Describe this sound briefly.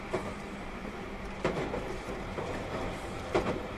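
Running sound inside a JR Kyushu 813 series electric train.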